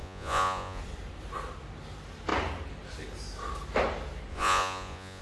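A kettlebell lifter breathing hard through a set: short, sharp, noisy exhalations every second or two, with smaller breaths between, over a low steady hum.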